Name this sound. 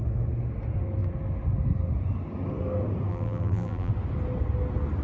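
car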